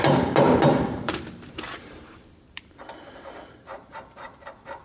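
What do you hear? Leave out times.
Steel front-suspension parts of a 1966 Ford F100, the radius arm and I-beam, clanking and being tapped together with hand tools, a busy string of ringing metal clinks and knocks.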